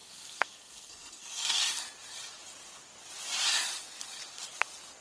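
A 28-inch scythe blade slicing through lawn grass in swishing strokes, about one every two seconds. Two faint sharp ticks fall between the strokes.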